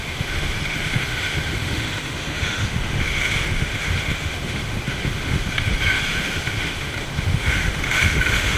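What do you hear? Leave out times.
Skis sliding and scraping over packed snow.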